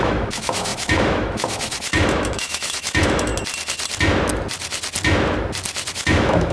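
Hands slapping and striking hard objects, metal among them: a dense run of sharp knocks and clangs overlapping in a rough rhythm that swells about once a second.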